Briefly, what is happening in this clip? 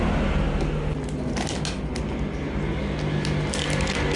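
A few scattered sharp clicks and taps.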